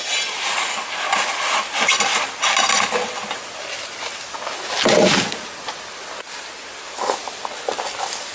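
Crinkly rustling of a cloth handled around a freshly baked loaf and a black cooking pot as the bread is lifted out, with small knocks, followed by a single dull thud about five seconds in.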